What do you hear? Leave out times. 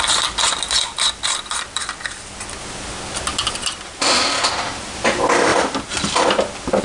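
Plastic clicking and rattling of an opened LED bulb's housing and circuit board as it is handled and screwed into a lamp socket.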